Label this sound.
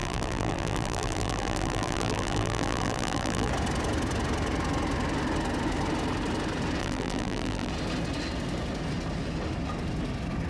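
diesel locomotive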